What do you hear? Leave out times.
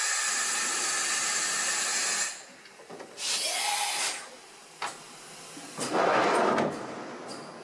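Deckel Maho DMC 60 U machining centre running through a demonstration.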